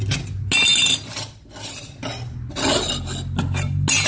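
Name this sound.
hammer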